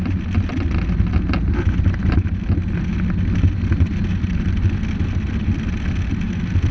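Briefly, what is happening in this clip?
Car engine and road noise heard from inside the cabin while driving.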